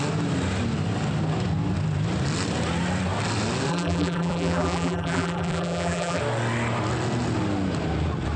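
Several demolition derby cars' engines revving hard, their pitch rising and falling over and over, over a loud steady engine drone.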